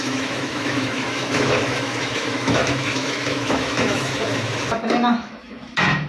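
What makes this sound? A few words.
water tap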